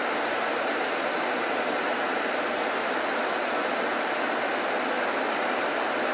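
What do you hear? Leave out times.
Steady rushing hiss of flood coolant spraying over a titanium part inside a Makino five-axis horizontal machining centre while it mills.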